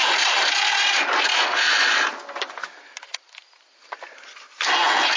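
1955 John Deere 60's two-cylinder engine being cranked by its starter, turning over strongly without catching, which the owner suspects may be flooded. The cranking stops about two seconds in, a few clicks follow, and it starts cranking again near the end.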